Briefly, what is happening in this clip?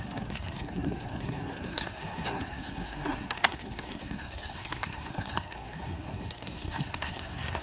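Tractor engine running steadily as its front blade shoves a fallen tree and dirt into a pond, with scattered sharp cracks of branches being pushed through.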